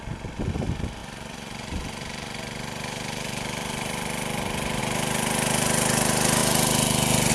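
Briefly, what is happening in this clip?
Homemade mini bike's 5 hp gas engine running as the bike rides past.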